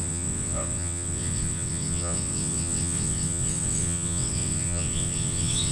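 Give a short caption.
Insects trilling in one steady high-pitched drone, with faint scattered chirps, over a constant low background hum.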